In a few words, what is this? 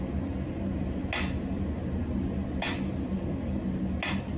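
metronome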